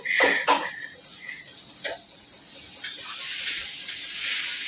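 Tomatoes and cumin frying in oil in a kadhai on a gas stove, stirred with a spatula. A few short knocks come first, then a steady sizzle sets in about three seconds in.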